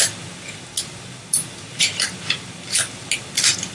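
Brown paper and sticky tape being pressed and folded by hand: about nine short, sharp crinkles.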